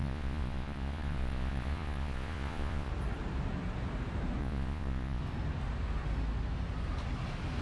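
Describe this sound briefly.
Steady street traffic noise: vehicle engines and tyres going by with a deep, continuous rumble and no single event standing out.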